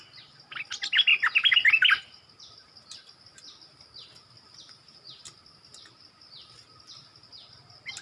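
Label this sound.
bulbul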